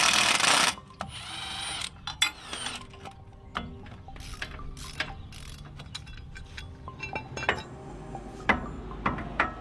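Cordless Milwaukee M12 Fuel power tool running on a front track bar bolt for about a second, with a shorter run a moment later. Then a socket ratchet clicking in short spells, with metal clinks of tools on the axle. A low rumble comes up near the end.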